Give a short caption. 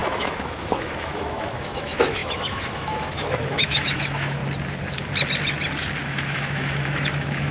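Feathers being plucked from a wet chicken over a metal basin, with scattered clicks and rustles.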